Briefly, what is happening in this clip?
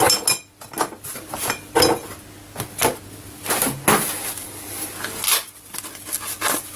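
A flashlight and glass and plastic bottles being handled and set into a cardboard box, knocking and clinking against each other and the box in a string of irregular clicks and knocks.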